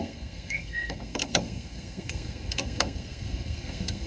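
Wrench worked one-handed on an alternator's pulley nut, the alternator clamped in a vise: a string of irregular sharp metallic clicks and ticks, with one brief high squeak about a second in, over a low steady rumble.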